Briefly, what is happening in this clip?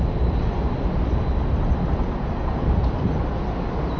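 Steady low outdoor rumble beside an urban canal, with a few faint high chirps.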